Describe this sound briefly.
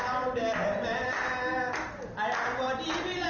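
A small group of young people singing together while clapping their hands in a steady rhythm.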